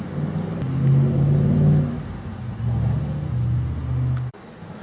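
An engine running with its pitch stepping up and down as it revs, loudest about two seconds in, then cutting off abruptly near the end.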